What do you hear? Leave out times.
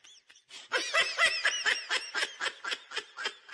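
High-pitched laughter in quick, short pulses.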